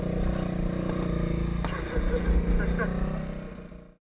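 Kawasaki KX250F single-cylinder four-stroke dirt bike engine running steadily at low revs, heard close up, fading away near the end.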